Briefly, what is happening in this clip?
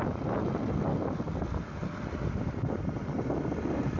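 Strong wind buffeting the microphone, a loud, steady rumbling noise.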